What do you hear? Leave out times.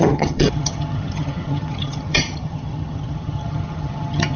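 Kitchen utensils knocking and clinking against a ceramic bowl and food containers while serving rice and kimchi.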